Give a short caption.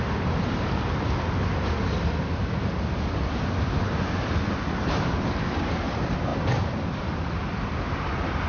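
Freight trains rolling past on two tracks: a steady rumble of steel wheels on rail, with a few light clicks now and then.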